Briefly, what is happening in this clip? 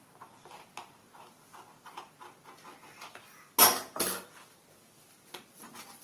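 Scissors snipping through a stack of brick pastry sheets: a run of faint crisp cuts.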